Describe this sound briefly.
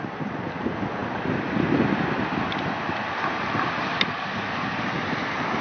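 Wind buffeting the microphone.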